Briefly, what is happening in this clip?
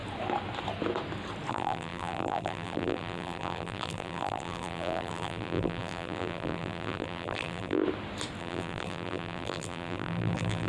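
Close-miked eating: a person biting and chewing with many short wet mouth clicks and lip smacks right at a clip-on microphone.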